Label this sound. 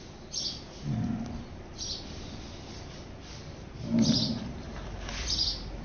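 birds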